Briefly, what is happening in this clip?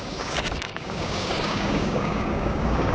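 Alfa Romeo 33 1.5 4x4's flat-four engine running under load as the car drives along a muddy dirt track, heard from inside the cabin. Tyres splash through puddles, giving repeated swells of rushing hiss.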